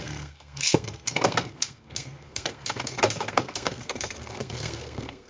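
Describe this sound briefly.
Two Beyblade Burst spinning tops, Union Achilles and Super Hyperion, battling in a plastic stadium: a steady whirring hum of the tops spinning on the stadium floor, broken by many irregular sharp clacks as they collide with each other and strike the stadium walls.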